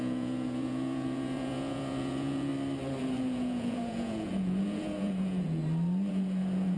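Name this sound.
race car engine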